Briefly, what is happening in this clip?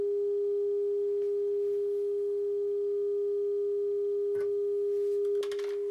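A steady pure test tone with faint overtones, coming through the Magnavox console stereo's tuner and speaker during tuner alignment.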